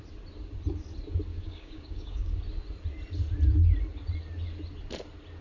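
Small birds chirping and calling all around, over an uneven low rumble on the microphone that swells twice, with one sharp click about four and a half seconds in.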